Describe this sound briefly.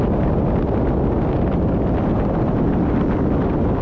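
Wind buffeting the microphone and road noise from a moving car, a steady, even noise with no distinct events.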